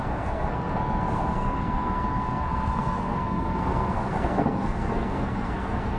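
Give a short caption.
Kintetsu 5200 series electric train heard from inside the car while running along the line: a steady rumble of wheels on rail.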